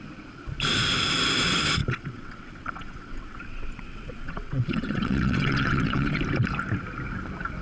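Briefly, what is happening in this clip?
Scuba diver breathing through a regulator.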